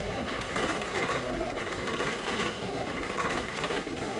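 Amtrak passenger cars rolling past at speed: a steady, loud rumble of steel wheels on rail with repeated clacks as the wheel sets pass over rail joints.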